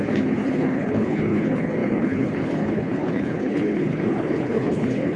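Airbus A330-300 jet engines at taxi power: a steady whine over a constant rumble as the airliner taxis.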